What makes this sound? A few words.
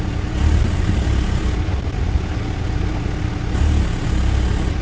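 ambient rumble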